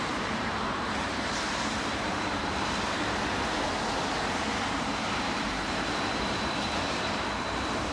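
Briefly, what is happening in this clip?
Variobahn light-rail tram running, heard from inside the car as a steady low rumble.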